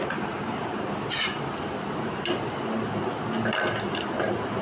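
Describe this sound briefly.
A steel spoon clinking and scraping against a steel saucepan while fried bread slices are turned in sugar syrup: scattered light knocks at irregular intervals.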